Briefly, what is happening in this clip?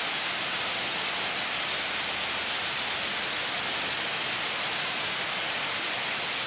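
Very heavy rain pouring down as a steady, even hiss with no break.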